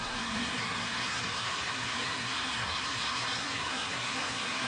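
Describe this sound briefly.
A small electric motor running steadily.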